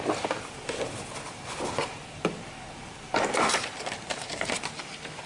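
Hands unpacking a cardboard box: a foam insert and a folded paper sheet being handled, giving scattered rustles, light taps and knocks, with a sharper clatter a little before three and a half seconds in.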